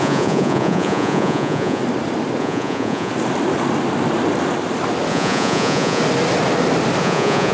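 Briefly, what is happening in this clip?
Waves surging and breaking in a rough ocean inlet, with wind buffeting the microphone and the faint drone of boat engines underneath.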